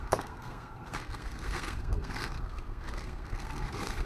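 Clear plastic wrapping crinkling and rustling in irregular bursts as a new motorcycle front fork tube is handled inside its bag, after a sharp click just after the start.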